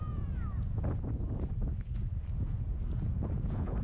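Wind buffeting the microphone, a steady low rumble. A brief high call that rises and falls sounds in the first second.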